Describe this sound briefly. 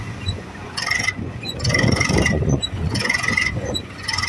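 Eicher tractor's diesel engine working hard under a heavy load as it drags a loaded trolley through soft sand, its sound swelling and easing.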